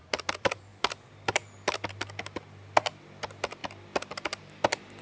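Quick, irregular keyboard-like typing clicks, several a second, as numbers are keyed into a phone calculator, over a steady low hum.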